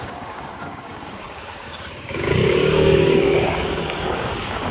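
A motor scooter passes close by: its small engine note swells about two seconds in and fades away over the next two seconds. It is preceded by a few loud bumps in the first second and a half.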